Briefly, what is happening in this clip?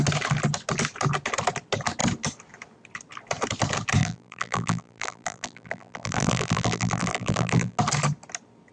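Typing on a computer keyboard: quick bursts of keystrokes separated by short pauses.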